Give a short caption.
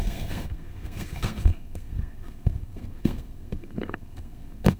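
Handling noise of a camera being picked up and carried.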